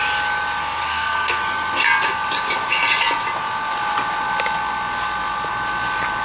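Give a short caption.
Gas hissing with a steady high whistle as it is fed through a hose into the converted gas-cylinder chamber of a homemade spud gun. A few short clicks and knocks of handling sound over it.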